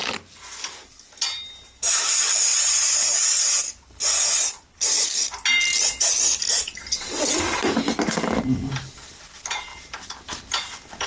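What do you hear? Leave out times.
Hand work on a Suzuki GSX-S1000 front brake caliper: cloth rubbing and wiping over the metal, with many scattered taps and small metallic clinks that ring briefly.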